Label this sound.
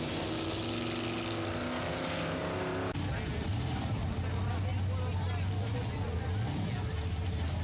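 truck engine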